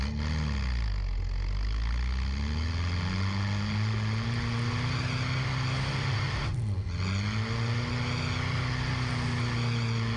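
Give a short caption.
Toyota 4x4 pickup's engine, heard close by the rear wheel, revving up and down as the truck pushes through deep snow.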